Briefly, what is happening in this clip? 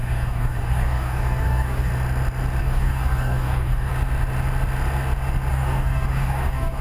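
The air-cooled flat-twin boxer engine of a 1984 BMW R100RS motorcycle running under way.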